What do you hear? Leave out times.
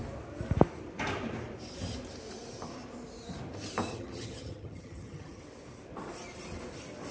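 Small wheeled robot driving and turning on the arena floor: a few sharp clicks and knocks with intermittent bursts of hissy motor and wheel noise.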